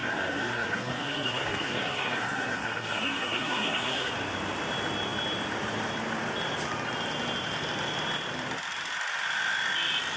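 Dense mixed city traffic: auto-rickshaws, buses, trucks, cars and motorcycles running and idling through a junction, a steady engine noise with repeated short horn beeps over it.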